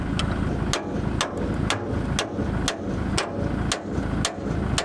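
Small hammer striking a screwdriver levered against a Land Rover Defender's coil spring, metal-on-metal blows about twice a second, to drive the spring back into the housing it has popped out of. A steady low rumble runs underneath.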